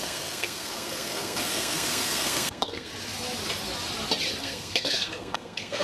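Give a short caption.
Leafy greens stir-frying in a hot wok: a steady sizzle, with the metal ladle clacking against the wok a few times.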